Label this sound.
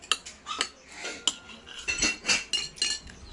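cutlery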